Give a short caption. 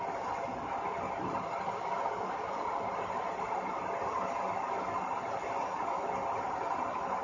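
Tyre stretch-wrapping machine running steadily as its rotating ring winds stretch film around a bike tyre.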